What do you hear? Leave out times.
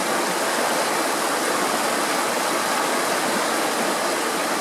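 Mountain stream running fast over rocks in shallow riffles, a steady rushing and splashing of water with no change in level.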